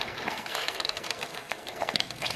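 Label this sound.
dog claws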